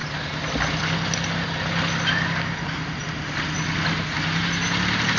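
An off-road Jeep's engine running steadily at low speed as it crawls over loose rock, growing a little louder as it comes closer, with scattered small clicks of stones under the tyres.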